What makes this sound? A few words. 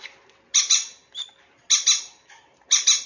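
lovebird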